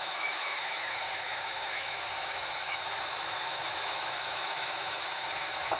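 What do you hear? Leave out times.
Horizontal band sawmill running, its blade cutting lengthwise through a log with a steady, loud sawing noise.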